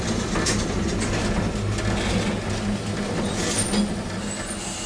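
Tosaden streetcar running, heard from inside the car: a steady low hum of motor and wheels on rail, with a few sharp clicks. The sound grows gradually quieter near the end.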